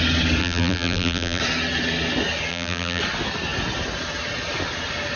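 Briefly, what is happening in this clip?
Fishing trawler's inboard engine running steadily as a low drone under a rushing hiss of water.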